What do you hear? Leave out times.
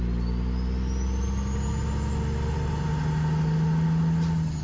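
Semi truck's diesel engine heard from the cab, pulling up through the gears. A high turbo whistle rises with each gear and drops sharply at each of about three shifts, and the engine note changes pitch with them.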